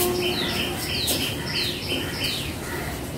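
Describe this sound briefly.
Small birds chirping.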